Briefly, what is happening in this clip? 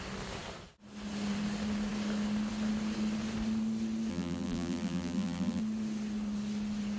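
Jet ski engine running at a steady drone underway, with water rush and wind buffeting the microphone.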